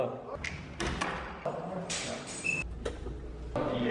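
A door being handled, with sharp clicks and knocks: two close together about a second in and another near the end. People's voices are heard around them.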